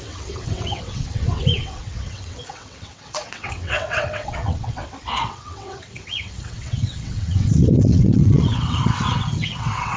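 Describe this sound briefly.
Goslings and young chickens peeping and chirping in many short, high calls as they feed.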